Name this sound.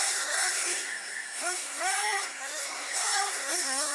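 nitro RC engine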